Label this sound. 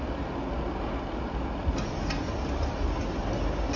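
knife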